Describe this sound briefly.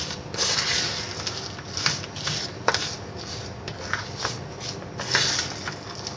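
Silicone spatula stirring and scraping grated cassava around a stainless steel bowl: faint, irregular scrapes and taps against the metal.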